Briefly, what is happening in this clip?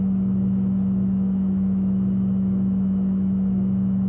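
Rheem hybrid heat pump water heater running with its compressor switched on in service test mode.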